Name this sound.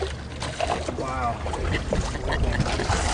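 wind and water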